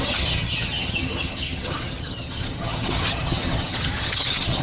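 Taro leaves and stalks rustling as they are handled and picked, with a few crisp snaps near the end.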